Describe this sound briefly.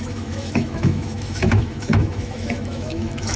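Hand mixing spiced raw chicken pieces in a stainless steel bowl: irregular knocks and wet handling sounds, some louder than others, at uneven intervals.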